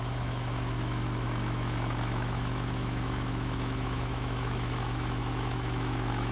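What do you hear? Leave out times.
Norwood LM29 portable bandsaw mill cutting a log: its gas engine runs steadily under load as the band blade saws through the wood.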